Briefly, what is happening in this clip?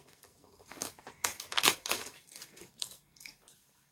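Crinkling of a foil-lined snack bag as a small child's hand rummages in it and pulls out banana chips.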